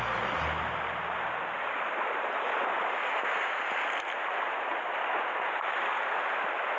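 Sea waves washing against the foot of a rocky shore ledge, a steady rushing wash with a few small clicks, one sharper click near the end.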